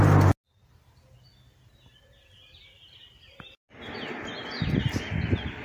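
Small birds chirping in the background, faint at first and louder from about four seconds in, after a loud steady low hum that cuts off abruptly about half a second in. In the last couple of seconds a horse's hooves thud irregularly on the dirt.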